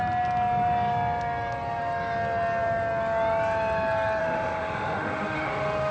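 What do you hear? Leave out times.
Fire engine sirens sounding during a slow approach.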